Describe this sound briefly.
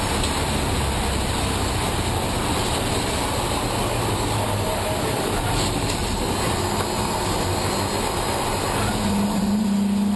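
Race car's engine heard from inside the cabin while lapping a circuit, with wind and road noise.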